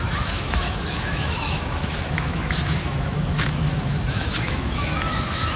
Soundscapes > Other
2025 OCT-Kids Football- london holland park saturday
it was recorded in Holland Park in London in October 2025. it was one fine day.
2025, field-recording, football, hollandpark, kids, london, october, saturday, shouting, soccer